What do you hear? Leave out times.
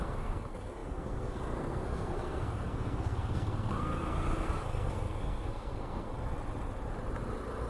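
Motorcycle being ridden at road speed: its engine runs under a heavy, rumbling wind buffet on the microphone.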